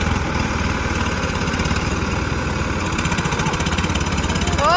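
Diesel tractor engines of a John Deere and a Ford 3600 idling steadily with an even low throb while the two tractors sit chained back to back. Near the end a loud whistle-like tone rises sharply in pitch and then holds.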